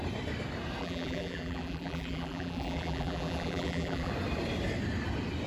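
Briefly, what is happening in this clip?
Florida East Coast Railway intermodal freight train rolling steadily past: double-stack container well cars and trailer flatcars rumbling and clattering over the rails, with faint high wheel squeal.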